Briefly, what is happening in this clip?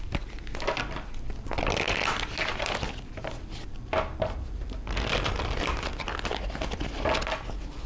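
Hands shuffling and handling a deck of tarot cards: scattered papery rustles and flicks.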